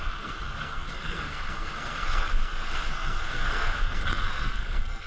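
Water rushing and splashing around an action camera riding at water level down a rapids-style water slide, a steady loud hiss of churning water with a couple of sharp knocks near the end.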